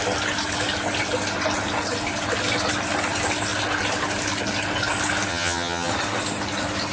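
Water running or bubbling steadily, with a faint steady hum underneath.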